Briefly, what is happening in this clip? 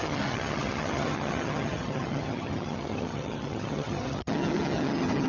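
Floodwater rushing.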